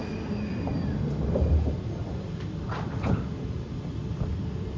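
Sliding passenger doors of a Kawasaki C151 metro train closing: a heavy low thump about one and a half seconds in, then two sharp clunks about three seconds in, over the carriage's steady low rumble.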